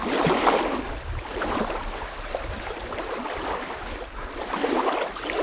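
Small waves lapping at the water's edge of a sandy shore, swelling and fading irregularly, with a low rumble of wind on the microphone.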